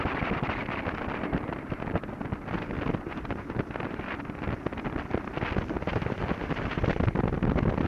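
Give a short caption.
Wind buffeting the microphone and tyres rumbling on asphalt as an engineless gravity racing cart runs downhill at speed, with frequent knocks and rattles from the cart over the rough road surface.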